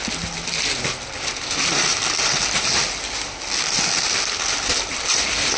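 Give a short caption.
Clear plastic packaging bags crinkling and rustling as packed suits are picked up, shifted and laid down, with irregular sharper crackles.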